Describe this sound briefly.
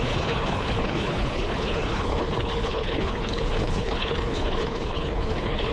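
Gravel bike's Panaracer GravelKing SS 38 mm tyres rolling over a dirt and gravel trail, a dense rumble mixed with wind buffeting the action camera's microphone.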